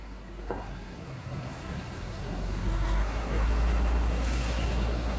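1984 Toyota pickup's carbureted four-cylinder engine running as the truck drives in and pulls up close, growing steadily louder. A short sharp squeak comes under a second in, and a brief high squeal about two-thirds of the way through.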